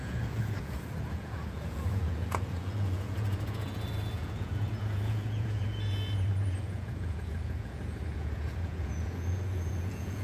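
Road traffic at a busy city junction: a steady low rumble of motor scooters, motorbikes, cars and buses. There is a short horn toot about six seconds in, and a steadier pitched tone comes in just before the end.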